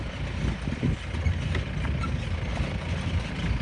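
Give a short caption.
Safari jeep driving along a forest track: steady engine and road rumble.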